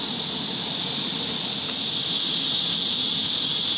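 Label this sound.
insects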